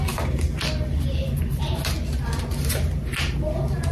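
Tarot cards being handled while they are counted out: a few light, sharp card clicks and snaps at irregular intervals over a low steady hum.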